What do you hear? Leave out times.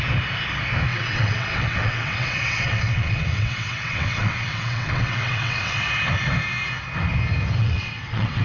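The Shockwave jet truck's three jet engines running at full power as it races down the runway: a loud, steady roar with a deep rumble that surges and a thin whine over it.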